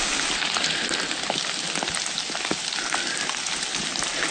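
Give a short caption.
Light rain pattering steadily, with many small scattered ticks of drops.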